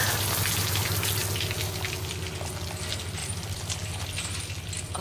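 Blood dripping and spattering in many small, irregular drops over a low steady hum. A faint falling voice is heard near the end.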